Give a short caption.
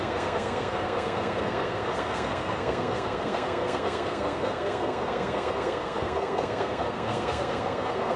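Alishan Forest Railway narrow-gauge train running steadily.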